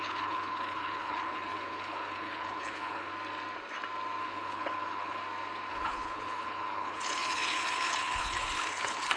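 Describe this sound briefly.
Angel twin-gear juicer running, its motor and gears giving a steady whine over a low hum as they crush leafy greens.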